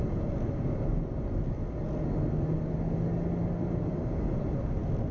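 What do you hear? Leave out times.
Lotus Exige S V6's supercharged 3.5-litre V6 heard from inside the cabin, accelerating with its pitch climbing and falling back at each of several upshifts, over loud road and wind noise.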